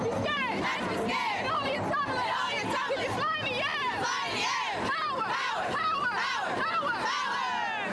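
A cheerleading squad screaming and shouting together in a tight group, many high voices overlapping loudly without a break.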